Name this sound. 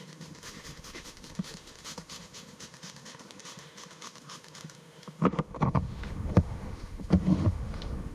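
spray bottle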